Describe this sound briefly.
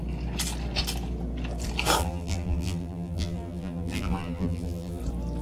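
Close-up eating sounds of a bowl of instant noodle soup with vegetables: scattered wet clicks and smacks of chewing over a steady low hum.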